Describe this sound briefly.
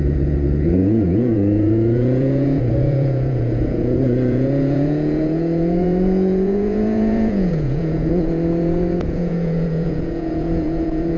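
Loud turbocharged Suzuki Hayabusa inline-four motorcycle engine under way. It accelerates through the gears, its pitch climbing and falling back at each shift.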